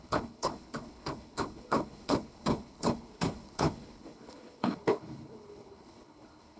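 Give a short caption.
Small hammer tapping a steel pin into a hand plane's polished lever cap resting on a towel.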